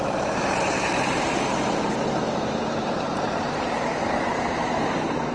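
A car engine running close by over steady street traffic noise, with a low engine hum that fades about four and a half seconds in.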